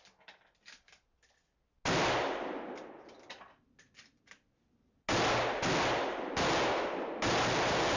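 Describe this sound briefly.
Savage 111 bolt-action rifle in .30-06 firing.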